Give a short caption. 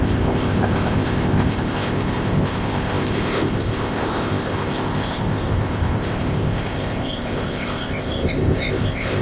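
Freight cars of a mixed freight train rolling past close by: a steady rumble and clatter of steel wheels on the rails.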